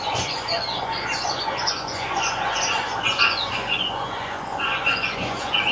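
A chorus of small birds calling, many short overlapping chirps and tweets, fairly faint.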